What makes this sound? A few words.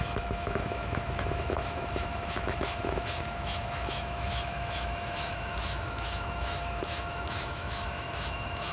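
pencil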